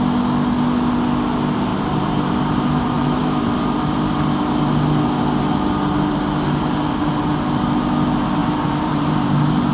Alyth - Bonnybrook - Manchester, Calgary, AB, Canada - Alberta Distillery